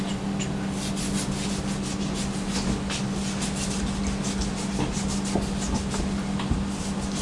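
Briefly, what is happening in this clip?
Fillet knife slicing and scraping the hide off a sheep's head, with soft rubbing and handling of the head on a wooden cutting board and scattered small clicks. A low steady hum runs underneath.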